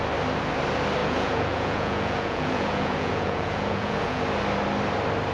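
Steady machine drone: a constant low hum with a few held tones under an even hiss, with no change in level.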